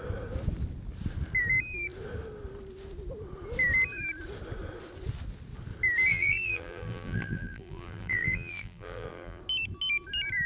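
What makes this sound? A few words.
bird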